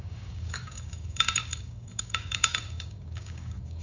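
Metal vacuum wand clinking: a quick cluster of sharp metallic taps with a short ring, from about one to three seconds in.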